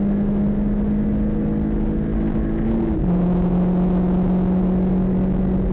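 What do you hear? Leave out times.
Rally car engine heard loud from inside the cabin, held at high revs for long stretches as the car is driven flat out.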